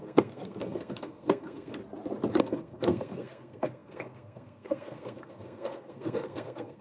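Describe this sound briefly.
Hard plastic undertray and compressor cover being worked loose by hand.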